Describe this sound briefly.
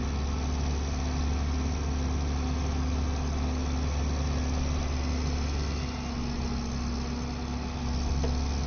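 Ajax Argo 4500 self-loading concrete mixer's diesel engine running steadily while its loader bucket lifts and tips sand into the drum.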